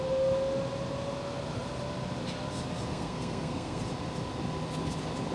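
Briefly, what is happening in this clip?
Electric commuter train running, heard from inside the leading car: a motor whine whose pitch climbs as the train gathers speed, over steady running noise with scattered clicks of wheels on the track.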